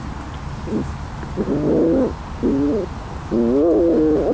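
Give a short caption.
Almost five-week-old doodle puppies growling and grumbling as they wrestle in play.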